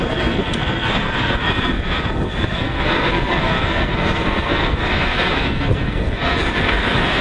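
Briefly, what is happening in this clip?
Boeing 707-300's four Pratt & Whitney jet engines at takeoff power during the takeoff roll: a loud, steady jet rumble with a thin high whine above it.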